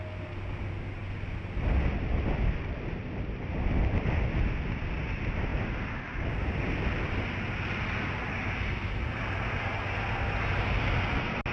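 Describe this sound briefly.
Wind and rain on an outdoor camera microphone.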